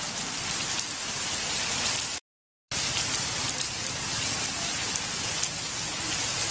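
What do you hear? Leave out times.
Heavy rain falling steadily, a dense even hiss of drops on leaves, stone and puddles.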